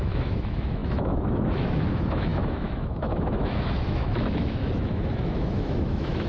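Heavy wind buffeting on the microphone, a steady low rumble, over the rush of water along the hulls of a Formula 18 racing catamaran sailing fast.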